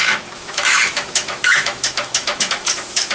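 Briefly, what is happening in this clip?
Flexible water-cooling tubing being handled and worked onto a fitting inside a PC case: irregular rustling and scraping with small clicks, as the tubing rubs against itself and the case.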